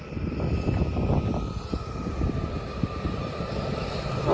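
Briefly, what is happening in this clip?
Florida East Coast Railway freight locomotive's air horn sounding the grade-crossing signal, a chord of several notes: long, long, short, long.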